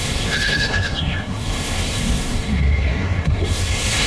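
Hand broom sweeping a floor, a faint scratchy hiss in short strokes. About half a second in there is a brief high, wavering animal call.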